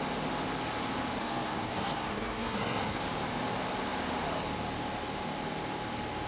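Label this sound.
sewing machine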